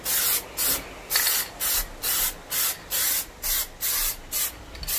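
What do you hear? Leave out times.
Aerosol can of Plasti Dip glossifier.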